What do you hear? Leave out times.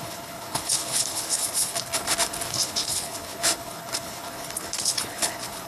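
Light clicks and rustles of hands handling ribbon and a small metal alligator clip, in small scattered bunches.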